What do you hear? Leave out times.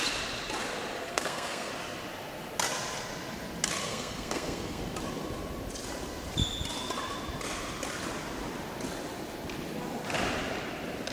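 Badminton rally.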